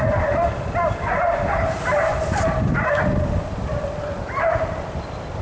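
Hunting hounds baying in the distance while chasing a hare, a run of overlapping yelping cries for about four seconds, then two single cries near the end. Wind rumbles on the microphone underneath.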